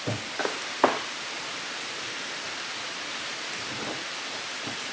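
A nylon zip tie being cinched around a rubber shock boot: a few sharp clicks about half a second in, the last the loudest. Later come a couple of fainter clicks as the excess tail is snipped off with cutters. A steady background hiss runs underneath.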